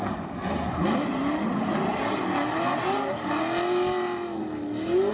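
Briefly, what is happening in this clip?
Drift cars' engines revving hard, the pitch swinging up and down over and over as they slide, with tyres squealing.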